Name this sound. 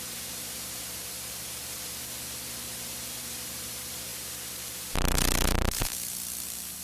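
tape hiss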